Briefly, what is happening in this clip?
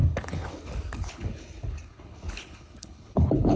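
Carpet wall trimmer pushed along the foot of a wall, cutting the carpet's edge, in repeated scraping strokes with knocks.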